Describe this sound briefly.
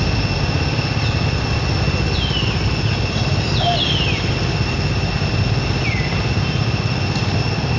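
Outdoor ambience: a steady low rumble under a steady high-pitched whine, with about a dozen short chirps that each fall quickly in pitch, scattered throughout.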